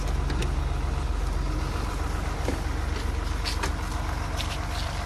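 A large bus's engine idling close by: a steady, even low hum with no revving. A few faint clicks sound over it.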